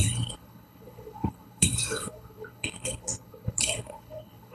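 Metal fork scraping and clinking against a glass plate about five times while scooping food, with soft chewing sounds in between.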